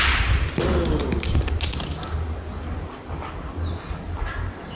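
A steel petanque boule lands hard on loose gravel, then skids and rolls through the stones with a crunching rattle for about two seconds. About half a second in there is a sharp metallic clink with a brief ring, as it strikes a stone.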